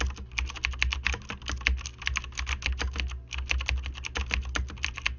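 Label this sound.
keyboard typing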